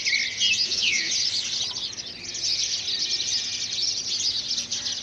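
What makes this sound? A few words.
bird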